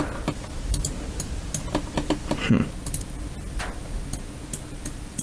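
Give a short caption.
Irregular light clicks from a computer mouse and keyboard during 3D editing work.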